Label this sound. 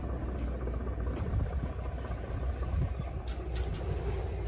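rumble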